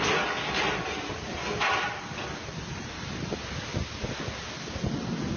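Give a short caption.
Typhoon wind and driving rain: a dense, steady rush of noise with the wind buffeting the microphone.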